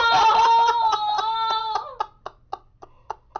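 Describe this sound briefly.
People laughing hard.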